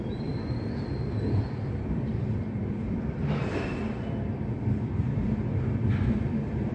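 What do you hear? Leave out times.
Passenger train rolling alongside a station platform.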